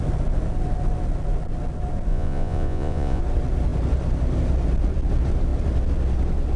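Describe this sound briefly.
Semi truck's diesel engine and road noise heard inside the cab while cruising on a highway: a loud, steady low drone with a faint steady whine above it.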